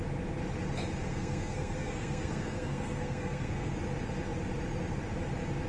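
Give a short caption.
Mercedes-Benz O530 Citaro Facelift city bus's diesel engine idling steadily at a standstill.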